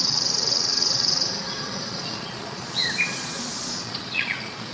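Outdoor nature ambience: a high, steady insect trill that fades about one and a half seconds in, then two short falling bird chirps near the middle.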